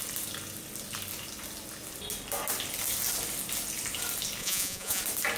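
Mustard seeds, curry leaves and dried red chillies sizzling in hot coconut oil in a non-stick pan, with small crackles. From about two seconds in, a spatula stirs and scrapes them around the pan.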